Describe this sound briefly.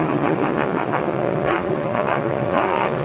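Monster truck's supercharged V8 engine revving up and down through a freestyle run, heard from high in the stadium stands.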